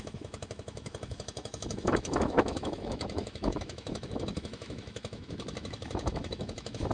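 Small engine running steadily with a rapid, even chugging beat, with a louder rush about two seconds in.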